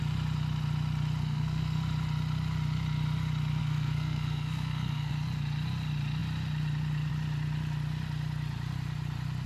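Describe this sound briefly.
Yamaha XSR900's inline three-cylinder engine idling steadily through an aftermarket exhaust.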